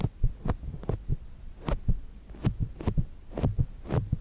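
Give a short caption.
Makeup sponge patted against and pulled off the ears of an SR3D binaural microphone.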